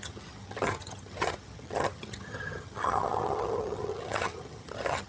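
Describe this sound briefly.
Two people eating spicy cream chicken with spaghetti noodles close to a lapel microphone.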